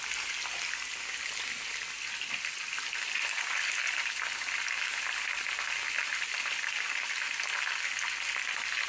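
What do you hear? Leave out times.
Chicken wings deep-frying in hot oil in a pan, a steady crackling sizzle.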